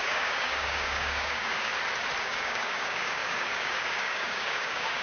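Audience applauding steadily in a large concert hall, a dense even clapping.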